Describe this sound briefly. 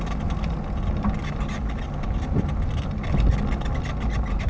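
Steady low rumble of a bicycle rolling along a paved path, picked up by a handlebar-mounted camera, with light clicks and rattles from the ride.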